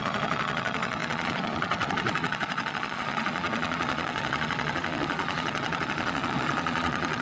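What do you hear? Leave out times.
Single-cylinder diesel engines of Kubota two-wheel tractors chugging steadily under load as they pull rice-laden trailers through deep mud.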